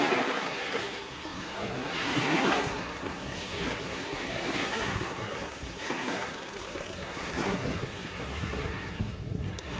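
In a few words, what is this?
waves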